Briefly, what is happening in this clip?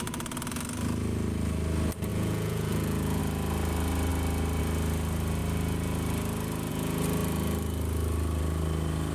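Enclosed air-cooled diesel generators running steadily with no load, a low, even engine note.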